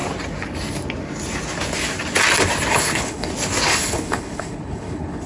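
Sheets of paper being handled and shifted across a stack: soft rustling and sliding, with one louder rustle about two and a half seconds in.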